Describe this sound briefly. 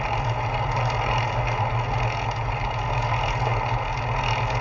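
Wind rushing over a handlebar-mounted GoPro Hero 4 and road rumble coming through a bicycle's handlebars as it sets off and rides.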